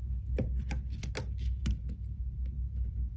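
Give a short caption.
Small sharp clicks and taps as the opened wristwatch and its removed metal case back are handled on a tabletop.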